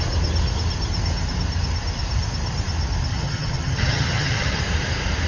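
Outdoor ambience: a steady low rumble, with a rapid, evenly pulsed high-pitched chirping that stops abruptly about two-thirds of the way through.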